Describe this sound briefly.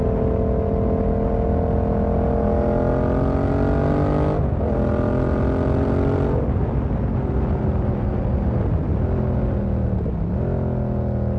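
Yamaha MT-07's 689 cc parallel-twin engine heard from the rider's seat, running at a steady cruise.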